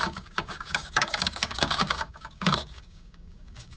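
A rapid run of light clicks and rattles as a fan clutch is spun by hand onto its threaded hub, stopping about three seconds in.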